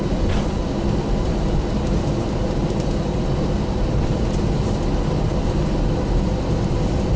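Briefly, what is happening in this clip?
Airbus A321-231 taxiing, heard inside the cabin: its IAE V2500 engines running at low thrust with a steady hum and whine. A few brief knocks come through.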